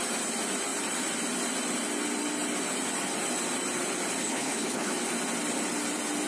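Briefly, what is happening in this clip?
High-speed tissue paper slitting machine running steadily, its paper web moving over the rollers: an even mechanical noise with a thin high whine over it.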